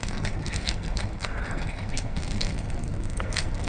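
Small crinkly wrapping being unfolded by fingers, rustling and crinkling in a run of soft, irregular crackles.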